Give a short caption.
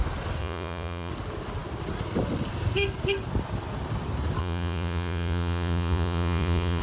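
Motorcycle engine running steadily while riding.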